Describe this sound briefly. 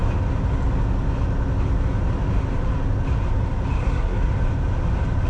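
Semi-truck driving at highway speed: a steady low rumble of engine and road noise, with a constant hum of a few fixed tones over it.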